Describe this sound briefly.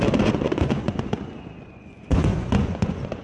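Aerial fireworks shells bursting in rapid succession, a dense run of bangs and crackle.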